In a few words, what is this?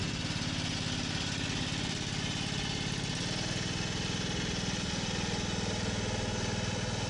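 lawn mower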